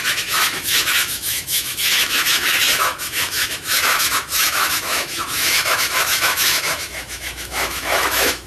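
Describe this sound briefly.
Blue shop paper towel rubbed over a wet oil-painted stretched canvas to blend the paint.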